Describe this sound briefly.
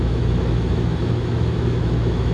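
Steady low hum of machine shop machinery running, with two light clicks of small metal parts being handled at a cylinder head's valve.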